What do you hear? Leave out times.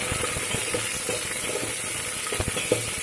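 Hot oil sizzling as shallots, green and dried red chillies, crushed ginger-garlic and curry leaves fry in a steel pot for a dal tempering, with a steel spatula stirring and scraping against the pot in scattered clicks.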